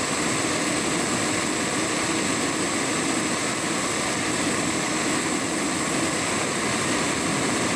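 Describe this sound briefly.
Kovea canister gas stove burning at full flame under a pot, the burner giving a steady rushing hiss.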